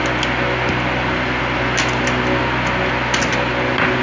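Scattered small sharp clicks as fingertips press parts down onto a Sony Xperia Z5's motherboard, seating its metal shielding and connectors. They come over a steady hiss, and the loudest click comes about four seconds in.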